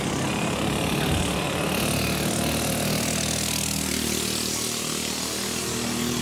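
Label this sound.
vehicle engine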